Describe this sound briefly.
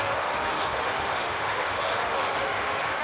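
Train running past on jointed track: a steady rumble and rush of wheels on rail, with a few sharp clicks as wheels cross the rail joints.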